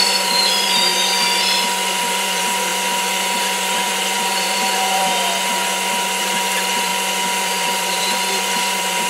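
Soldering iron with a dual basket weave stippling tip being pressed repeatedly into a polymer pistol grip: light, regular taps over a steady hum.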